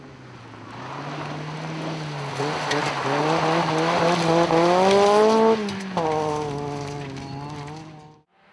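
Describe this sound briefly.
Rally car engines at full effort on a gravel stage, one car after another.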